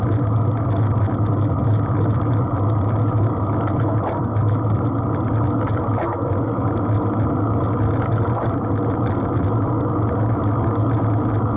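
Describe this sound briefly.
Steady, loud riding noise on a bicycle-mounted camera at speed: wind and road rumble with a low hum that holds throughout.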